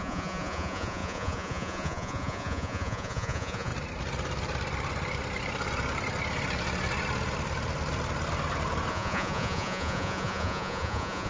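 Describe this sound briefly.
Sonalika DI-740 tractor's diesel engine straining under load as it hauls an overloaded trolley stuck in mud.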